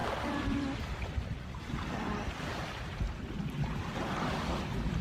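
Small waves washing on a beach, the noise swelling and easing every second or two, over a low wind rumble.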